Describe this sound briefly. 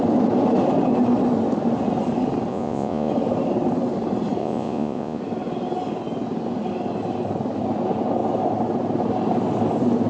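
Freight train of enclosed autorack cars rolling past: a steady rumble and clatter of steel wheels on the rails, gently swelling and easing as the cars go by.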